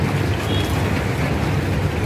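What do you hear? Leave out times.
Light rain drizzling steadily, with scattered drops ticking.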